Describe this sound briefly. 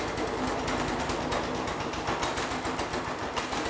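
A 1979 John Deere 214 garden tractor's single-cylinder Kohler engine running steadily with a rapid, even exhaust pulse.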